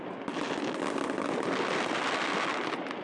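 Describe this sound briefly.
Fireworks display: aerial shells bursting in a dense, continuous barrage with crackling.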